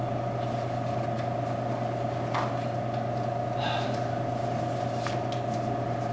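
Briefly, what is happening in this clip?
Steady room hum, with a few faint clicks and paper rustles as posters and sheets of paper are handled.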